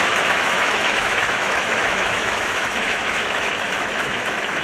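Spectators in an arena applauding after a rally: a dense, even clapping that slowly fades.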